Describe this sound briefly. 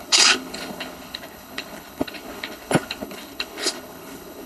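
Small metal bolts, washers and hand tools clinking and tapping as the side-case bolts of a small engine are fitted and tightened.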